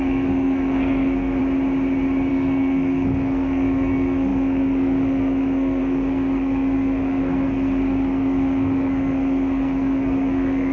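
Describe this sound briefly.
Loud, steady hum of a container ship's machinery: one deep constant tone with fainter higher ones over a low rumble.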